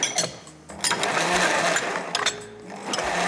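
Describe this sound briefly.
Beko countertop blender blending a green smoothie of lettuce, pears, avocado and almond milk: it runs in two short bursts with brief pauses.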